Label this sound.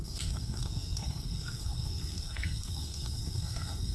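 cricket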